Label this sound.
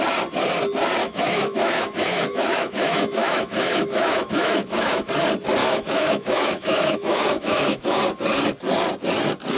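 hand saw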